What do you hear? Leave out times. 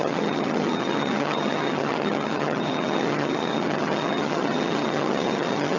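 Steady rushing wind of a large tornado nearby, an even noise that holds level throughout. A faint high tone keeps breaking off and coming back through it.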